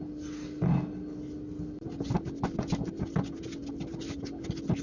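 Silicone spatula mixing cocoa powder and oil into biscuit dough in a glass bowl: irregular small scrapes, clicks and taps against the glass, the sharpest about three and a half seconds in. There is a short thump about a second in, and a low steady hum underneath.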